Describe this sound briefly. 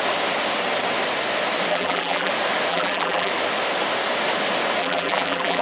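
Steady, even rushing noise with no pitch and no change in level.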